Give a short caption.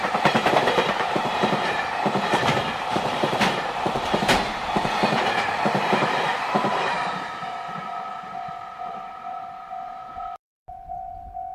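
Container freight train hauled by an EF66 electric locomotive passing close by.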